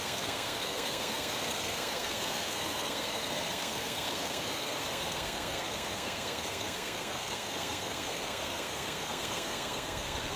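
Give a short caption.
Heavy rain pouring down, a dense, steady rush that holds even throughout.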